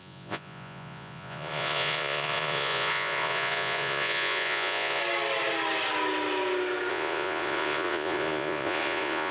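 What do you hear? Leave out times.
Sounder commuter train approaching and passing.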